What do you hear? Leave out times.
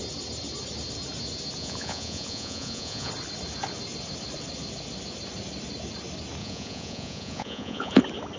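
Insects chirring over the faint wash of a shallow river.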